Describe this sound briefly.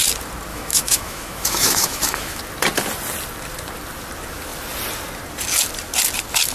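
Kitchen scissors snipping green chili peppers into a pot.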